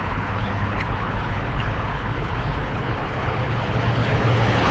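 Road traffic passing on a nearby street: a steady rush of cars, with a vehicle's hum growing louder toward the end as it approaches.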